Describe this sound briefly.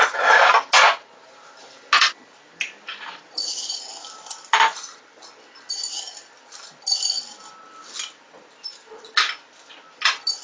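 Glass jars and their lids clinking and knocking as they are lifted and set down on a granite countertop. Several stretches of a cloth rubbing over the stone surface come in between.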